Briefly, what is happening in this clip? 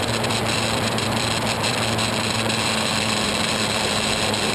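Honda CBF600S inline-four engine running at a steady cruise, heard through a GoPro's waterproof housing, which makes the recording noisy.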